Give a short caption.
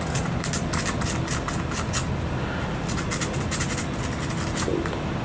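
Folded-over coarse sandpaper lightly scuffing a plastic servo connector plug, roughening its surfaces and corners.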